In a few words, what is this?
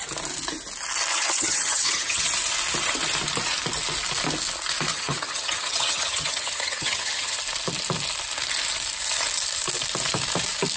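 frying egg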